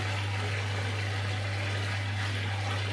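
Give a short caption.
Kitchen tap running hot water into a plastic bowl of rice as the rice is rinsed.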